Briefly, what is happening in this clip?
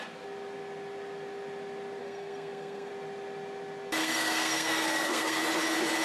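CNC router spindle running with a steady whine.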